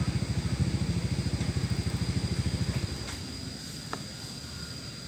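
A small engine running nearby with a rapid, even putter that stops abruptly about three seconds in. After that only quieter outdoor background remains, with a faint steady high whine.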